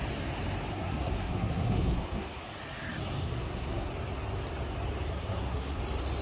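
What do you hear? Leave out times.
A GWR InterCity 125 High Speed Train passing at speed.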